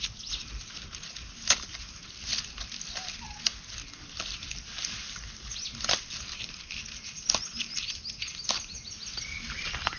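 Hands picking the young shoots of a wild phak wan (Melientha suavis) bush amid dry leaf litter: a scatter of faint sharp snaps and crackles over a low rumble. Near the end it grows louder with footsteps in dry leaves.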